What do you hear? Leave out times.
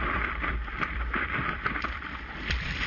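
Sea water rushing and splashing along a surfboard as it rides a small wave, picked up right at the water by a camera on the board's nose, with wind buffeting the microphone.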